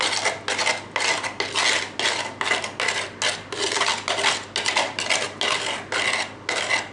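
A metal spoon scraping thick wet cement out of a cup into a metal bowl, in quick repeated strokes about three a second.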